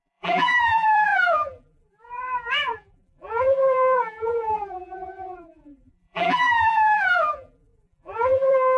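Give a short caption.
Coyote howling: a series of drawn-out calls separated by short gaps.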